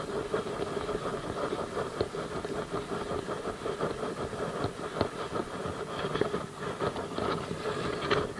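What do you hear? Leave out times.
Spinning reel cranked hard and fast against a hooked young yellowtail, a steady whirring grind of the reel's gears.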